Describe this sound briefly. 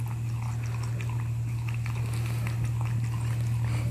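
Shetland sheepdog eating from a ceramic bowl while lying down: faint chewing with many small irregular clicks, over a steady low hum.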